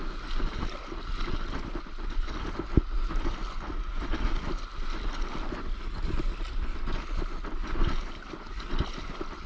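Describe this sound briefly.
Sea water splashing and sloshing around a stand-up paddleboard as it is paddled, with wind buffeting the microphone in an uneven rush.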